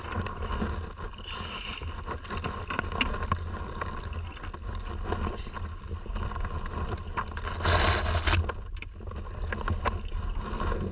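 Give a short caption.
Sound on board a small fishing boat at sea as the net is hauled in: wind and water noise over a low steady hum.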